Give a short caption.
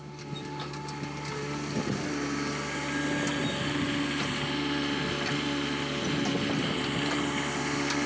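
Compact articulated loader's engine running steadily.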